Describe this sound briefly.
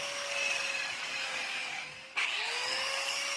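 Plate joiner (biscuit joiner) motor running with a steady high whine while it cuts joint slots in pine.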